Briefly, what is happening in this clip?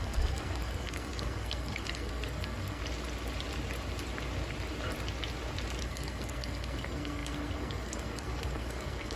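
Raw-cut potato sticks frying in oil in a frying pan: a steady sizzle dotted with many small pops and crackles.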